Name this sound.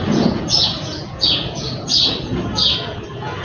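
bird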